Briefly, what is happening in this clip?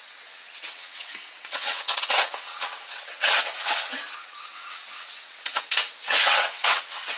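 Irregular crackling and rustling with scattered sharp snaps.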